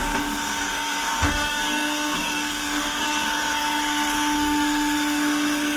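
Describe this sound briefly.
Cop Rose window-cleaning robot's suction fan running with a steady whine as the robot crawls across the glass pane.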